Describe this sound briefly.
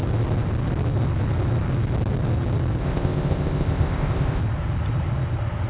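Steady low rumble of rain and wind on an outdoor nest-camera microphone.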